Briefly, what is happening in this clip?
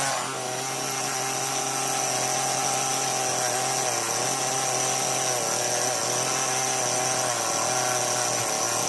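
Chainsaw carving a log.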